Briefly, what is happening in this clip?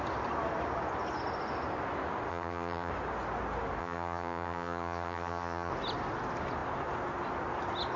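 Small songbirds chirping, short high chirps here and there.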